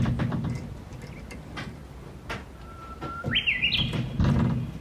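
Cat clawing and climbing a sheer curtain: the fabric rustling and clicking, with a few dull thumps as it pulls and shifts its weight, the heaviest a little after the middle. Partway through, a short high chirp rises in steps.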